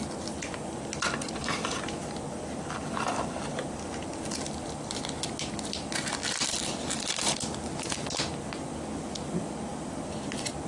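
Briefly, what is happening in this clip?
Scattered light clicks and taps from hands on small plastic pieces.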